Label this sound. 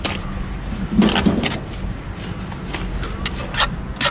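hammer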